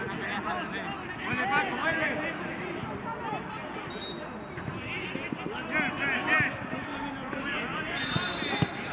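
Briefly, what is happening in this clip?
Indistinct shouts and calls of footballers during play, with a few thuds of the ball being kicked.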